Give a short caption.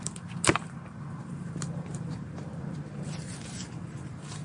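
Dry brush and twigs crackling and snapping, with scattered sharp cracks, as Virginia creeper vines and roots are pulled and torn out of the ground by hand. A steady low hum runs underneath.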